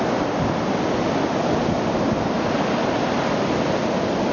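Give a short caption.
Sea surf: small waves breaking and washing up a sandy beach in a steady wash.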